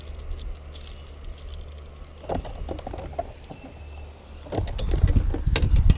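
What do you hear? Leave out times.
Fly line and hands being worked close to the microphone: rustling, bumps and short clicks as line is stripped and handled.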